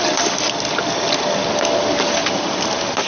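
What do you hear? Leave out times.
Wood campfire crackling, with sharp pops scattered throughout, and wood knocking as the burning logs are shifted with a stick.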